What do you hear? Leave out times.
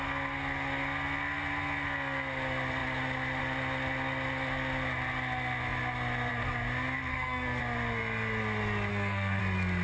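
BMW S1000RR sport bike's inline-four engine heard from onboard, running at high, fairly steady revs with wind rush.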